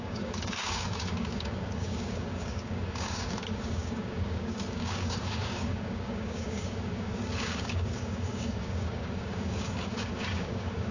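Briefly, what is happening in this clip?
Soaked rice being scooped by hand and spread over banana leaves in a steamer tray.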